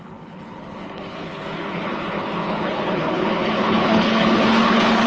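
Rally car approaching flat out, its engine held at steady revs and growing steadily louder as it nears.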